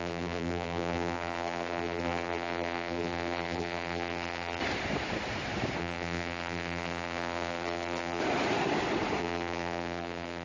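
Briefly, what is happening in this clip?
Sea waves breaking and washing onto the shore.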